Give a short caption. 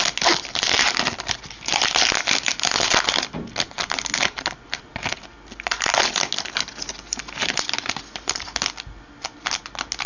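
Foil wrapper of a hockey-card pack being torn open and crinkled by hand, in several crackling bursts with lighter rustles and ticks between them.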